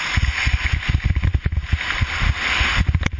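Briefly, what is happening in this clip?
Skis hissing and scraping over packed snow, with wind rumbling on a helmet-mounted GoPro as the skier picks up speed.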